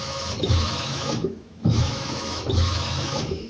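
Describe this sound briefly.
Epson SureColor SC-P600 inkjet printer, converted for direct-to-garment printing, with its print-head carriage shuttling back and forth as it prints.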